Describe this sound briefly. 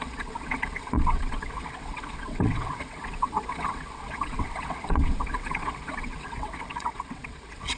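A double-bladed paddle dipping and pulling through the water beside an Old Town canoe, stroke after stroke, with several sharp knocks standing out along the way.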